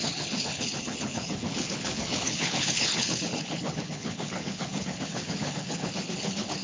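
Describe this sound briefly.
Battery-powered toy steam locomotive running on plastic track: a steady whirring of its small electric motor with fast clicking from its wheels and gears.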